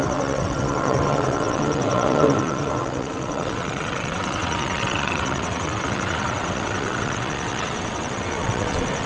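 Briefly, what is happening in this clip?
Bombardier CSeries CS100's Pratt & Whitney PW1500G geared turbofans at taxi power, heard at a distance as a low, even rumble with a faint whine; the jet makes hardly any noise. Crickets chirp steadily in a fast, high pulse throughout.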